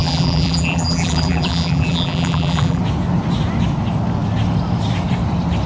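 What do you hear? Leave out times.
Several birds calling, short high calls and chirps scattered throughout, over a steady low hum.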